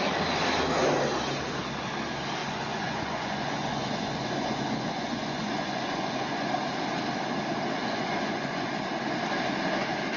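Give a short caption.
A passenger train's coaches rush past close by at speed: a steady rumble and clatter of wheels on rail, with a faint high whine from the wheels.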